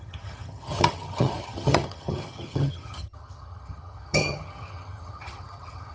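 Light taps and clicks as ground chestnut crumbs are tipped and knocked out of a food processor container into a bowl. Later a single sharp click, then only a faint steady background hiss.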